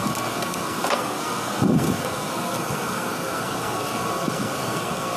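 Steady machine hum in the background, with a sharp click about a second in and a louder low thud about two seconds in, from a screwdriver and wires being handled at an air-conditioner contactor.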